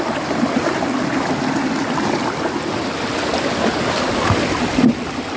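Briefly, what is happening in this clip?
Steady rush of running water.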